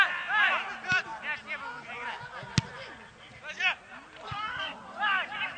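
Footballers shouting short calls to one another on the pitch, several voices. A single sharp knock comes about three seconds in.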